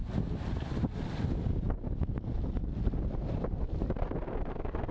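Wind buffeting the microphone in a steady rumble, over the hiss and splash of water spraying from a pool's play fountain.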